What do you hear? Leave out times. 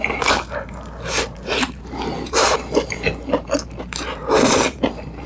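Close-miked chewing of a toasted bread sandwich with egg and shredded cabbage filling: a steady run of small crunches and mouth clicks.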